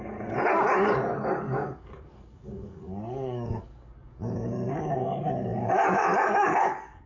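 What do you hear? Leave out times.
Husky play-growling while mouthing in a play fight, in about five drawn-out bouts with wavering pitch and short pauses between.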